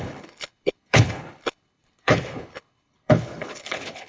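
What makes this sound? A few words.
impacts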